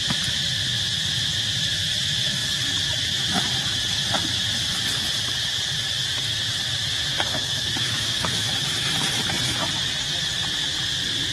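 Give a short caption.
Steady insect chorus, a continuous high-pitched buzz, with a few faint ticks scattered through it.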